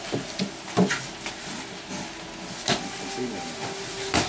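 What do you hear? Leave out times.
Wooden knocks and taps from a long wooden rolling pin rolling out lavash dough on a round wooden board, with soft handling noise between.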